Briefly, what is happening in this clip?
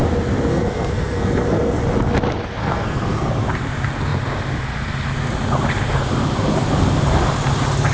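Motorcycle engine running steadily at road speed.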